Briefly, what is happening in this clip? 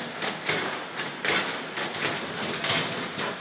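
Gym exercise machines in use, a treadmill among them.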